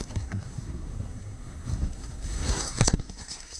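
Close handling of a metal snap clip on a trap's wire: scattered sharp clicks and knocks over rustling and wind noise on the microphone, with the loudest knock just after two and a half seconds in.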